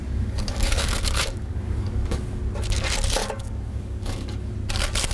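Baking paper crinkling and rustling in a series of short bursts as baked cookies are lifted off a parchment-lined baking tray and set onto a wire cooling rack.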